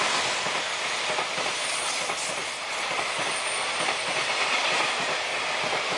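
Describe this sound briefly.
JR Freight EF210 electric locomotive and its long train of container flat wagons passing close by, moving from right to left.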